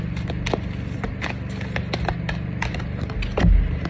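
Oracle cards being handled and shuffled by hand: a run of light, irregular clicks and snaps, with a low bump near the end.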